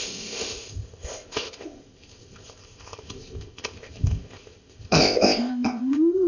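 A person coughs sharply about four and a half seconds in, then a cat gives one long meow that rises and falls in pitch. Before that, a few light knocks and rustles.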